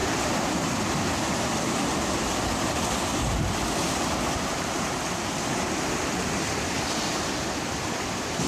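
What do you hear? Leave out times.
Sea waves washing in steadily along a seawall, with wind on the microphone.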